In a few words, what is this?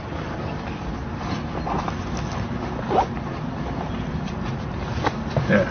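ambience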